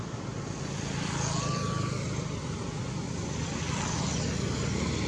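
Steady low rumbling background noise that swells about half a second in, with a brief thin whistle-like tone a little after that.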